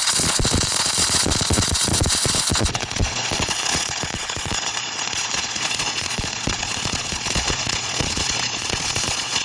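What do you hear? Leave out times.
Electric arc welding on a steel bumper: a continuous crackling sizzle from the arc.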